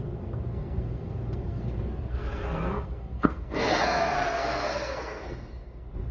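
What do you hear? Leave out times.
A few light plastic clicks.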